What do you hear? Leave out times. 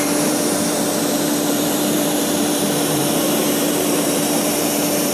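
SINMIC SC1325 ATC CNC wood router's spindle running with a steady, even whine over a hiss while it routes the wood panel on its bed.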